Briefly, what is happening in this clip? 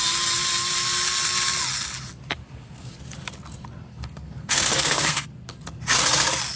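Cordless drill-driver backing screws out of an angle grinder's gear housing, in several separate runs.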